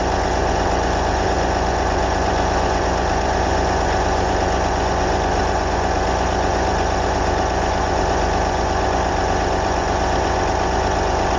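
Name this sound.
diesel engine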